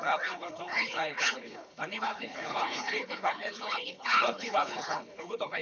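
Speech only: a spoken prayer in Nepali, with voices running on continuously and overlapping.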